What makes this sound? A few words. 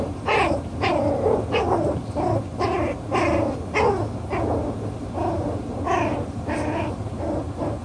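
puppy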